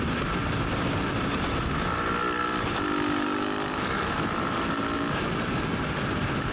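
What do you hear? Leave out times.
KTM 690 SMC's single-cylinder engine heard from on board, revving up and easing off again and again as it accelerates out of bends. Heavy wind rush on the microphone runs underneath.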